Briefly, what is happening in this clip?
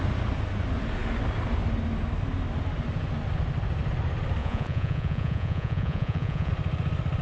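KTM 390 Adventure's single-cylinder engine running steadily under way, under a loud, steady rush of wind and road noise.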